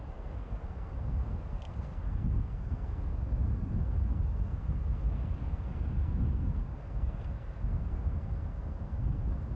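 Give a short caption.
Low rumble of an Emirates Boeing 777-300ER's GE90-115B turbofans as it climbs away after take-off, with wind noise on the microphone.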